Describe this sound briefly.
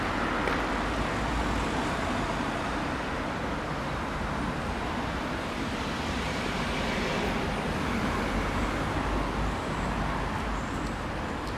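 Road traffic: a steady wash of passing cars.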